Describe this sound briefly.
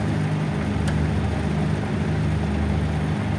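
Diesel engine of a JCB telescopic handler running steadily as it works its hydraulic boom.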